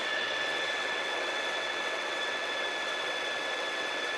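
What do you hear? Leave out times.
Clarke B2 floor edger's electric motor running at high speed with a loud, steady whine and hiss while a commutator stone is held against the spinning commutator to seat the new carbon brushes and polish the copper.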